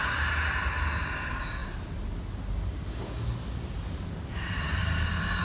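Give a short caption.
A woman breathing audibly through a held yoga pose.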